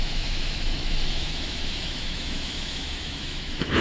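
Funke Geysir Kaliber C firework fountain burning with a steady hiss that eases off slightly, then, near the end, a sudden loud crackling rush as the fountain switches into its violent spark-ejection stage.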